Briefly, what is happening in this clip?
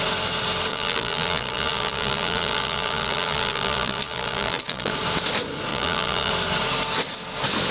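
Heavy machinery engines running steadily as a loader carries a junked pickup truck to a portable car crusher.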